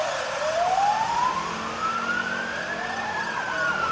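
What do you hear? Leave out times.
Emergency vehicle sirens.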